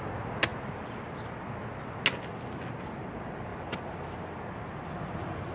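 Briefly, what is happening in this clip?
Metal hand trowel digging through dry, clumpy garden soil, giving about six sharp clicks as the blade strikes hard dirt clods.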